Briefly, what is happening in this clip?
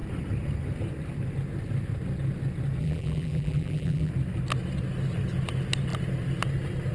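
Small motorboat under way: its engine hums steadily as water rushes past the hull.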